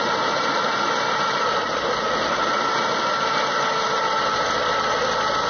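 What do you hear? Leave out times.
Dodge Stratus 2.0 engine idling steadily, with the misfire apparently gone after a leaking spark plug wire was wrapped in electrical tape.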